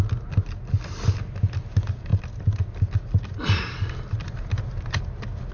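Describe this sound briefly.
Screwdriver backing a screw out of a metal angle bracket on a plastic accessory socket: irregular small metallic clicks and a few brief scrapes, over a steady low hum.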